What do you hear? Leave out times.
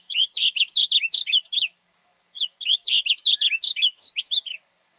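Male blue grosbeak singing.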